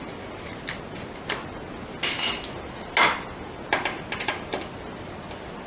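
A scatter of sharp metallic clicks and clinks from hand tools working under the motorcycle's engine for an oil change, one clink ringing briefly and one louder clank just past halfway.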